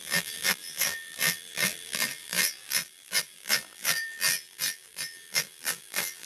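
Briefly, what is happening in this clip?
Open fire of sticks and palm fronds crackling.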